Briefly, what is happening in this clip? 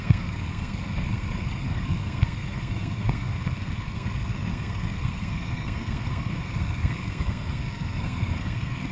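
1929 Harley-Davidson JDH two-cam V-twin engine running under way at road speed, mixed with wind rush on the chest-mounted camera.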